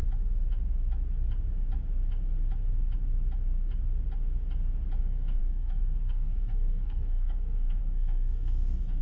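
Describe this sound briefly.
City bus running, heard from on board: a heavy low engine and road rumble with a few sharp knocks and rattles.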